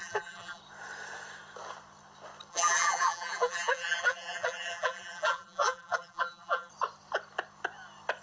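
A person laughing: after a quieter start, a long run of short, evenly spaced laughs, about three a second, sets in about two and a half seconds in and goes on to near the end.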